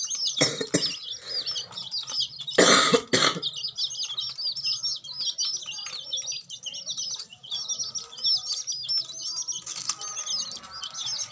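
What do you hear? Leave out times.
A crowd of newly hatched chicks peeping constantly in rapid, high-pitched chirps.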